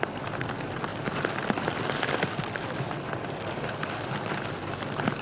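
Blizzard sounds: a steady hiss of wind-driven snow, dotted with many small sharp ticks like grains striking surfaces.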